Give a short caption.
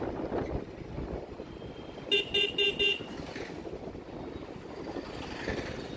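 Busy city street traffic heard from a moving motorcycle.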